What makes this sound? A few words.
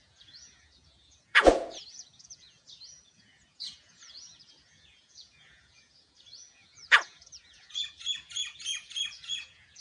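grey francolin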